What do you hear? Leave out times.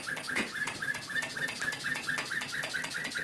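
Handmade glass model steam engine running at speed.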